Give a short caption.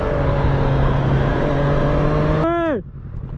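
Triumph Street Triple 765 RS inline three-cylinder engine running steadily at cruising revs, heard from the rider's helmet camera with wind noise over it.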